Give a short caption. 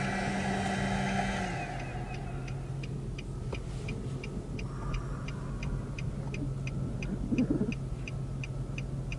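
A steady droning machine, like an engine.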